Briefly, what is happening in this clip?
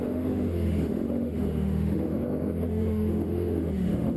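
Can-Am ATV engine working through deep muddy water.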